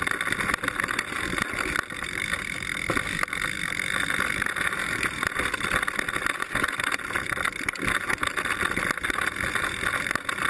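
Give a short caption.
Mountain bike rolling fast down a gravel and dirt trail: a steady rushing tyre and wind noise with a constant irregular clatter of small knocks and rattles from the bike, picked up through a camera clamped to the seatpost.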